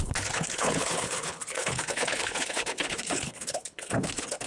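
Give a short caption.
Hailstorm: hail and heavy rain pelting down in a dense, rapid clatter of impacts.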